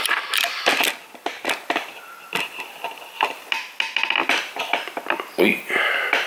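Small sharp clicks and metallic ticks of bonsai wire being handled and bent around the branches of a potted trident maple bonsai, a quick irregular run of them that stops about four and a half seconds in.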